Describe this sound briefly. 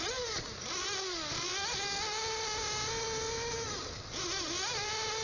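The small two-stroke nitro glow engine of a 1/8-scale RC buggy, heard on board, revving hard and falling back again and again as the throttle is worked through the corners.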